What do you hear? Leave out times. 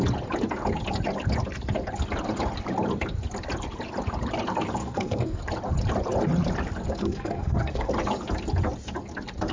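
Small waves lapping and splashing irregularly against the side of a small boat on choppy lake water.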